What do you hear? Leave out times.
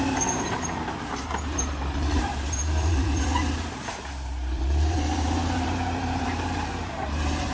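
Caterpillar D6R XL bulldozer's diesel engine working as the dozer pushes brush and felled trees, its revs rising and falling several times.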